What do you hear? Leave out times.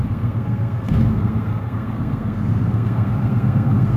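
Mercedes-Benz Citaro C2 city bus engine running steadily.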